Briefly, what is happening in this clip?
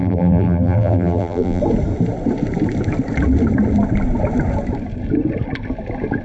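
Muffled underwater sound picked up by a camera in its waterproof housing during a scuba dive.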